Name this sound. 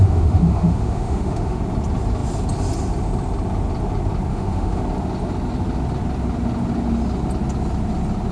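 car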